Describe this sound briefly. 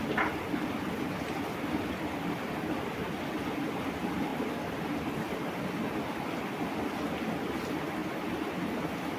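Steady rushing of water.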